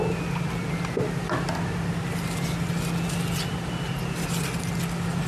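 A steady low hum with a few light clicks and taps in the first two seconds as a glue stick and paper are handled and set down on a tabletop.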